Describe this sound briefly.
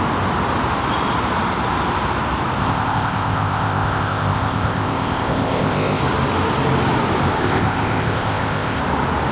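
Steady traffic on a multi-lane road, with cars passing one after another.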